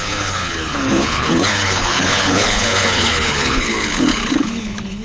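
A Honda motocross bike's engine revving up and down as it is ridden, losing power near the end because the fuel tap was left off.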